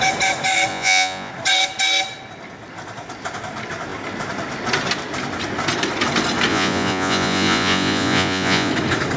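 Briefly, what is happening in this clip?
Steam whistle of the Braddock Heights Cagney, a small backyard steam locomotive, sounding over the steady running noise of the engine and its cars.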